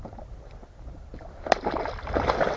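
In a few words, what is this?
fish splashing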